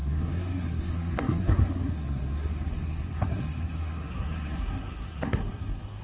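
Aerial firework shells bursting, about six sharp bangs at uneven intervals, some coming in close pairs, over a steady low rumble.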